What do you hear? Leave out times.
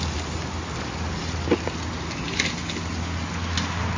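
Meat sizzling on a hot outdoor grill over a low steady hum, broken by a few sharp clicks.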